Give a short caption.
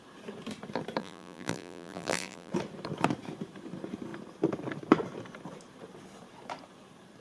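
Irregular clicks and soft knocks, a dozen or more short ones scattered through, with no steady sound beneath them.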